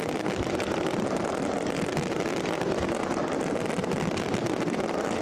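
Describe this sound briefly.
Fireworks display firing without pause: a dense, rapid crackle of many overlapping bangs from comets and aerial shells.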